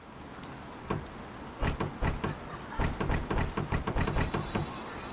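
A locked glass-and-metal entrance door being tried and shaken: a run of irregular clattering knocks and rattles that starts about half a second in and lasts for about four seconds.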